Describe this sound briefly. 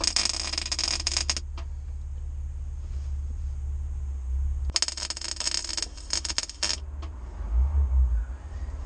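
Welding on the rusted rear body sheet metal of a Subaru WRX wagon.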